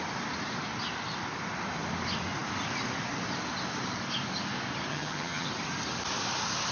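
Steady hum of city traffic and outdoor ambience, with scattered short bird chirps.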